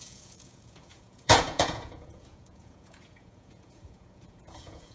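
Two sharp metal clanks about a third of a second apart as the nonstick wok and spatula are handled at the gas stove, after the emptied wok's frying sizzle dies away.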